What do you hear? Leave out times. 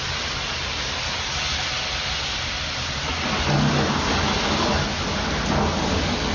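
Steady rain falling on wet pavement, a constant hiss.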